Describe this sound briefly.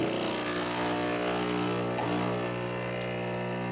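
Nespresso U single-serve espresso machine's pump running as it brews a lungo shot.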